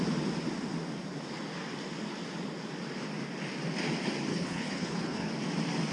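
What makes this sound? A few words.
ocean waves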